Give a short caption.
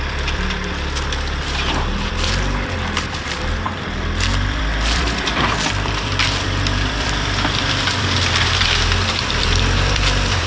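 Telehandler diesel engine running under load, its revs rising and falling as the boom and grab work, with branches and brush cracking and snapping as the grab tears out overgrown hedgerow scrub.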